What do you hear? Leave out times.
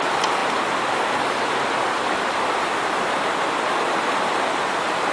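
A river rushing steadily.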